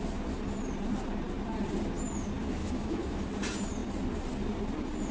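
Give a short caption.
Plastic comb swishing in brief strokes through long hair.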